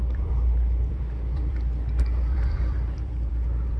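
A domestic cat licking a man's beard: a few faint, soft wet ticks of its tongue, one a little past two seconds in slightly louder, over a low steady hum.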